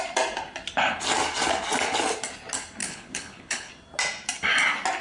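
Wooden chopsticks clicking and scraping against a stainless steel bowl as rice is shovelled into the mouth: many quick sharp taps with short scrapes in between.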